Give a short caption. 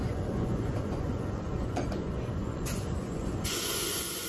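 Diesel-hauled passenger train running on the rails with a steady heavy rumble.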